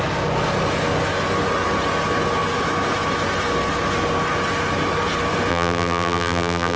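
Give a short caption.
Cab noise of an EMD WDP4B (GT46PACe) diesel-electric locomotive accelerating through about 90 km/h: the 16-cylinder 710 diesel engine running under power, with wheel-on-rail and wind noise and a faint whine that rises slightly.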